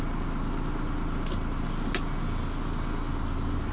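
Mitsubishi Fuso Fighter truck's diesel engine idling steadily, heard from inside the cab, with a single light click about two seconds in.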